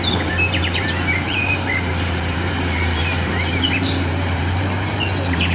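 Cat 390D hydraulic excavator's diesel engine running steadily with a low hum, with birds chirping now and then over it.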